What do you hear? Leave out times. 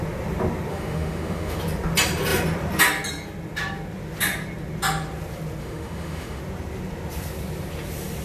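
A steady low kitchen hum.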